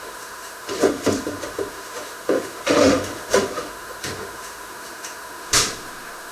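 Kitchen handling noises: a run of knocks and clatters, like cupboard doors and utensils being handled, starting about half a second in and loudest about two and a half seconds in, then a single sharp click near the end.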